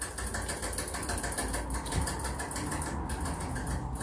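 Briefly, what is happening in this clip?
Rabbit drinking from a hanging water bottle: a rapid, steady run of small ticks as it licks the bottle's drinking spout.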